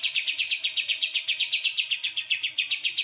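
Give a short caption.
Caged green leafbird (cucak ijo) singing sparrow-like chirps that it has learned from the Eurasian tree sparrow. It gives two short bursts of quickly falling notes.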